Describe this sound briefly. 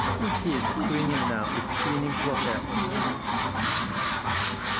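Coffee beans being stirred and scraped with a metal shovel in a large wood-fired roasting pan: a quick, steady, repeated scraping rasp.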